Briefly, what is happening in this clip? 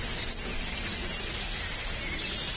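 Outdoor creekside ambience: a steady wash of running creek water with scattered brief, faint high bird chirps, and low rumbling gusts of wind on the microphone.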